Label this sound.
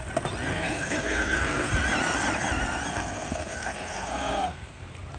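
RC truck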